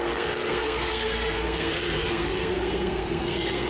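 Late model stock cars' V8 engines running at racing speed around a short oval, a steady drone whose pitch holds level.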